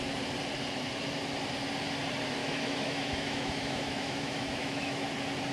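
A steady mechanical hum with one constant low tone over an even rushing noise, unchanging throughout.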